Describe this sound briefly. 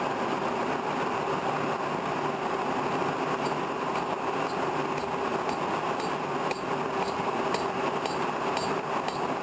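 Horizontal boring mill running with its spindle turning and a single-point tool cutting a steel shaft that has been built up with weld. A steady mechanical hum with a constant tone, with faint regular ticking over it.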